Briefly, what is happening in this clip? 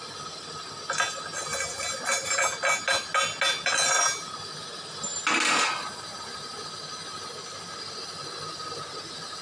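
Clinking and knocking of steel.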